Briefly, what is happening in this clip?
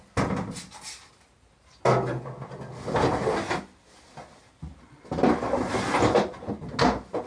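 Plastic fodder trays being slid along and pulled from wooden shelving and set down: irregular scraping and clunking in bursts with short pauses between.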